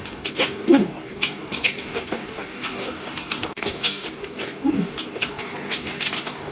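Close-miked eating sounds of two people eating dumplings and a pastry: wet chewing and lip smacks in a rapid, irregular run of clicks, with two short hummed sounds, about half a second in and again about four and a half seconds in.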